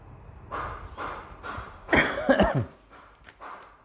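A person coughing: a few short breathy huffs, then one loud cough with a falling voiced tail just after two seconds in.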